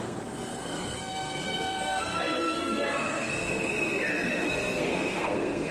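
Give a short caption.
New York City Subway Kawasaki R160B train pulling out of a station.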